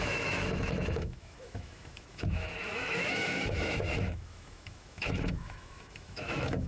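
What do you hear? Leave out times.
Cordless drill driving a screw into plywood.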